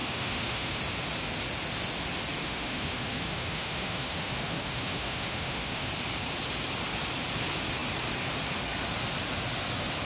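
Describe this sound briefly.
Partridge Falls, a waterfall crashing onto rocks and into its plunge pool close by: a loud, steady rush of falling water and spray, even from low to high pitches, with no breaks.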